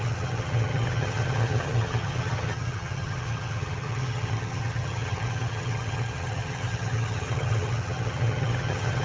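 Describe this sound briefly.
Heavy diesel engine of earth-moving machinery running steadily: a loud, deep, even drone that does not change in pace.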